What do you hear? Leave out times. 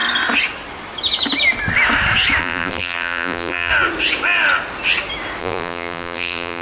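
Crow-family birds calling again and again with harsh caws and chatter, mixed with some higher chirps.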